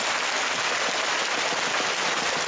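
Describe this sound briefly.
Large audience applauding steadily, many hands clapping at once into a dense, even wash of sound.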